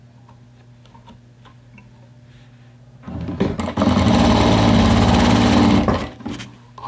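Electric sewing machine stitching fabric scraps onto felt: a run of about three seconds starting about three seconds in, picking up speed, then stopping. A few light clicks follow near the end.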